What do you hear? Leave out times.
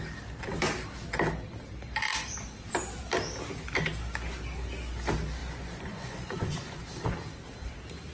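Hands working a small add-on switch and its wire onto a scooter's handlebar at the mirror mount, giving a handful of irregular small clicks and knocks.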